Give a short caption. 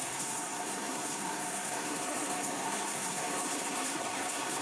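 Automatic GTAW (TIG) welding arc on a rotating carbon steel pipe during the root pass: a steady high hiss.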